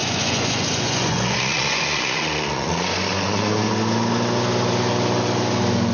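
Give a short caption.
Timberwolf TW 190TVGTR tracked wood chipper's engine running steadily.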